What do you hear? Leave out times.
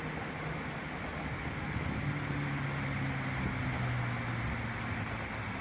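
Steady outdoor background noise: an even rushing hiss with a low hum beneath it.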